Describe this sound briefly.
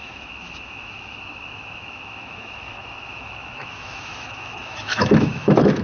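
Knocks and clatter of a bowfishing arrow and fish being handled in a small boat.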